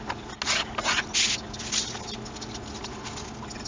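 A sheet of paper being folded and creased flat by hand: several short papery rustles and swipes in the first two seconds, then quieter handling.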